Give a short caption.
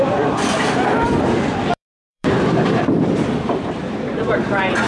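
Bowling alley ambience.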